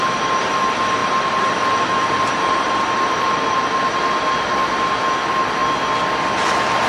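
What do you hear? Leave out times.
Jet airliner engines running steadily: a constant rush of noise with a steady high tone held over it.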